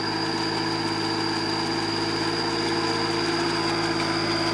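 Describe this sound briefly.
Small tractor's engine running at a steady speed as it pulls through a flooded rice paddy on cage wheels, puddling and levelling the mud.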